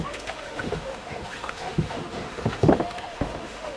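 Hollow knocks and bumps from a kayak hull as a person steps into it at a dock and sits down, with a cluster of louder knocks about three seconds in.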